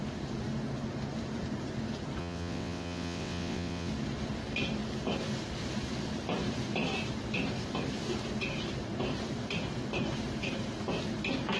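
Metal spatula scraping and clinking against a wok while garlic, shallots and chili are stir-fried, over a steady low hum. The strokes come sparsely at first, then several times a second from about four and a half seconds in.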